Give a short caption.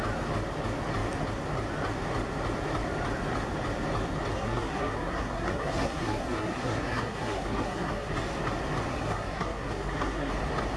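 A lashup of WDM3D and WDG3A ALCO-design diesel locomotives running light past at slow speed, their engines chugging loudly and the wheels clacking over the rail joints.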